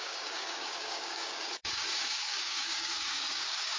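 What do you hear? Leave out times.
Shredded boiled chicken sizzling as it fries in oil and spice sauce in a non-stick frying pan: a steady high hiss that stops and restarts abruptly a few times.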